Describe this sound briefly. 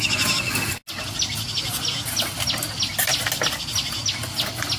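Split bamboo strips clicking and scraping against each other as they are woven by hand into a basket, in a run of short separate clips.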